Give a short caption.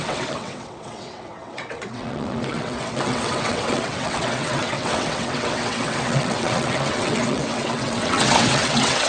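Kuppet twin-tub portable washing machine on its wash cycle: the wash motor hums while water and towels churn in the tub.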